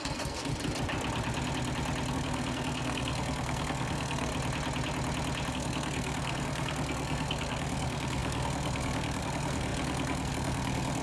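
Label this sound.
tractor engine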